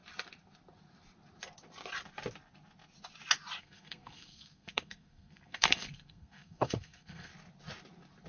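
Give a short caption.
Foam glider wing pieces being handled: irregular rustling scrapes of foam rubbing against foam, with light knocks as the pieces are set down on a cork board.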